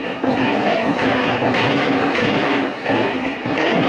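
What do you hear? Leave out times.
A pump-up garden sprayer's wand spraying sealer onto concrete in bursts of hiss, with a microfiber flat mop scrubbing across the floor and some light knocks.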